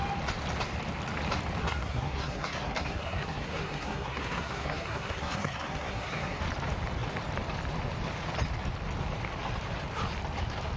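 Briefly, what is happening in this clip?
A moving vehicle's steady rumble with wind buffeting the microphone, dotted with short rattles and knocks.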